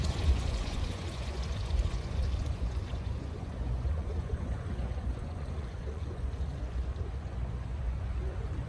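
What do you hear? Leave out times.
Shallow stream running steadily, mixed with chicken pieces sizzling in a pan of hot oil over a wood fire.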